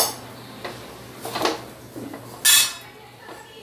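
Steel spatula and cookware clinking on a gas stove: three sharp metal clinks, the loudest a little before three seconds in.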